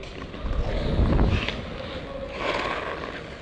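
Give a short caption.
Ice skate blades scraping and gliding on the rink, with wind rushing over a helmet-mounted microphone as the skater moves. It comes in uneven swells.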